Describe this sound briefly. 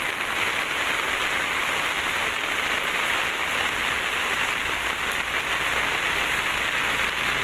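Steady rain falling: an even, unbroken hiss of rain on the surrounding foliage.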